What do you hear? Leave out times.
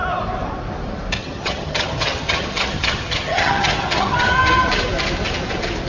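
Indoor sports-hall sound: voices at a distance, a few sharp taps.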